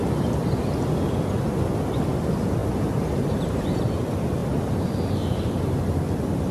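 Steady low outdoor rumble, with a few faint short high chirps scattered through it.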